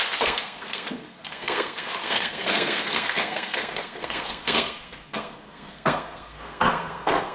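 Electrical wires being twisted together by hand and wire nuts screwed onto the splice, close up: irregular clicks, scrapes and rustling, with a denser stretch of scraping in the middle and several sharper clicks toward the end.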